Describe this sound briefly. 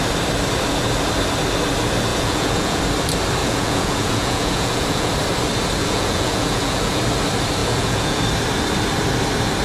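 Steady flight-deck noise of a Boeing 737NG in flight: a continuous rush of airflow and air-conditioning with a low steady hum.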